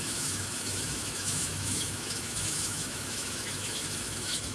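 Kitchen tap running steadily into a sink as vegetables are rinsed under it by hand.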